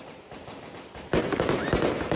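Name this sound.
firecracker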